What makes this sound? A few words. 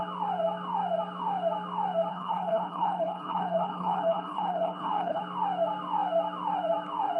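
siren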